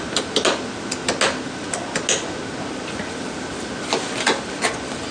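Scattered sharp clicks and light taps of playing cards being handled, shuffled in the hand and set down on a playmat over a wooden table, the loudest about two seconds in.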